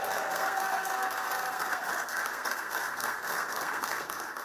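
Crowd applauding and cheering in celebration, as a dense wash of clapping and voices that thins out near the end.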